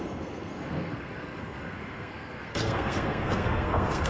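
Low rumble of distant explosions over a city. About two-thirds of the way in it jumps suddenly louder, with scattered crackles, and keeps building.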